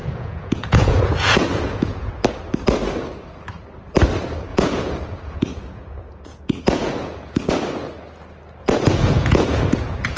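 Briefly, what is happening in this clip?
Professional aerial fireworks display.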